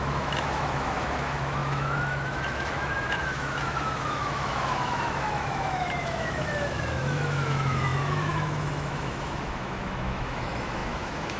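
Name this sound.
siren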